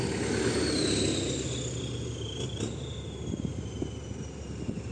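Vehicle engines and road noise from traffic driving along, a steady low rumble, with a faint high whine that slowly falls in pitch.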